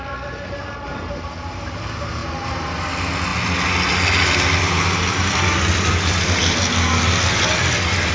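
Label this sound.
racing truck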